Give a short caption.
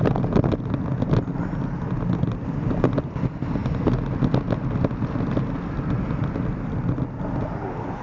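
Wind buffeting the microphone of a camera moving along a roadside pavement, over the steady sound of passing road traffic, with frequent short knocks.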